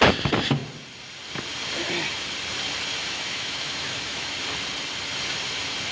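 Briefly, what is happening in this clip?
Pneumatic cable insulation stripping machine cycling.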